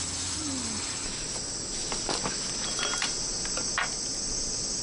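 Steady high chirring of summer insects. From about two seconds in, a few sharp clicks of chopsticks and dishes at the table join it.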